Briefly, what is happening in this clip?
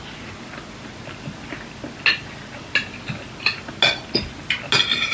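Metal forks and spoons clinking and scraping against ceramic plates while eating, in scattered taps, some with a short ring.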